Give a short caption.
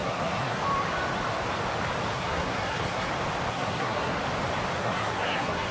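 Outdoor lakeside ambience: a steady background rush with scattered short bird chirps and a faint, evenly pulsing high trill.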